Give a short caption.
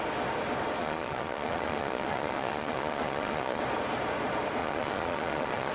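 Class 47 diesel locomotive's Sulzer twelve-cylinder engine running steadily close by, a loud, even drone with a constant pitch.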